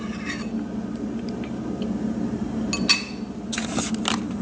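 A few light clinks of dishware being handled, about three seconds in and again near the end, over a steady low hum.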